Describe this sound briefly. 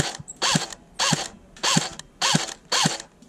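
Airsoft hi-capacity magazine being wound by its thumb wheel.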